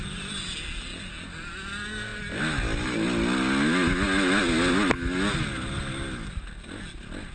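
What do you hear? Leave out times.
Motocross dirt bike engine heard from the onboard camera, revving up and dropping again and again as the rider accelerates and shifts through the laps, under a rush of wind. A few short knocks and clatters come from the bike over the rough track.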